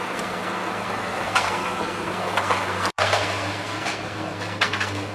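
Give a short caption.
Heavy vehicle engine running at a steady low hum, with a few short knocks and clatters over it.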